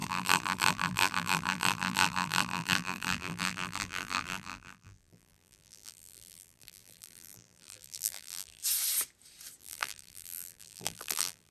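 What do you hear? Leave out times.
A hand file stroking a wooden hammer handle held in a vise.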